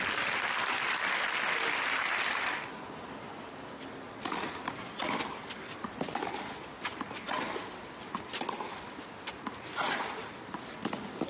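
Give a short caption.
Tennis rallies on a clay court.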